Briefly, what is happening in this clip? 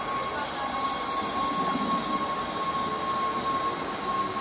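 NS Sprinter Lighttrain (SLT) 2661 electric multiple unit pulling away from the platform. Its electric traction gives a steady high whine, with lower tones climbing slowly as it gathers speed, over the rumble of its wheels on the rails.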